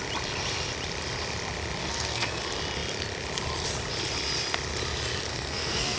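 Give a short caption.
Steady low outdoor rumble, with faint rustles and light ticks as a nylon cast net is gathered up by hand.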